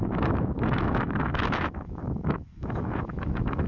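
Gusty wind buffeting the microphone in irregular blasts, with brief lulls partway through.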